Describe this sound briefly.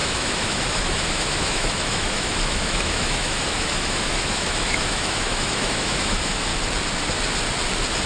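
Steady rushing noise of river water flowing over a gravel bed, picked up by a camera held underwater, heaviest in the low end.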